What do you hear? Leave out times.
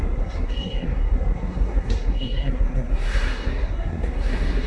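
Inside a CAF metro car: a steady low rumble of the train's running equipment.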